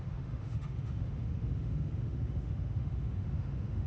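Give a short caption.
Dense city street traffic: a steady rumble of motorbikes, cars and a bus passing close by, with passers-by talking now and then.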